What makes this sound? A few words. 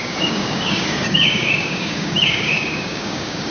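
songbird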